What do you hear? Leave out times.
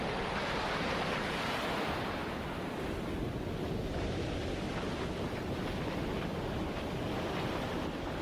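Ocean surf breaking and foamy wash running up over sand, steady and loud, with wind buffeting the microphone.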